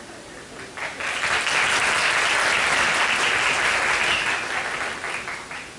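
Audience clapping, starting about a second in, holding steady, then dying away near the end.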